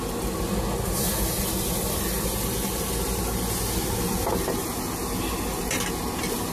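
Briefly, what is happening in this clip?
Food sizzling in a frying pan while being stirred, with sharp, irregular knocks of a utensil against the pan.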